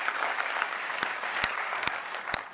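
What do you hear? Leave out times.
Audience applauding.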